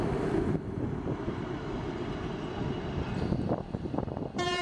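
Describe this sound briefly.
TEM18DM diesel shunting locomotive running light past at close range: engine and wheels on the rails loud as it goes by.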